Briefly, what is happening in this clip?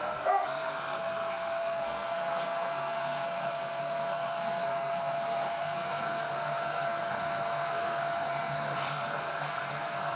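Vacuum cleaner switched on.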